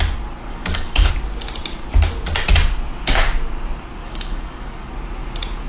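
Computer keyboard typing: a short run of irregular keystrokes entering values, bunched in the first half with the sharpest tap around the middle, then a few isolated taps.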